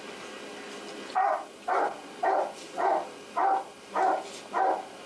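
A dog barking steadily, about two barks a second, starting about one and a half seconds in.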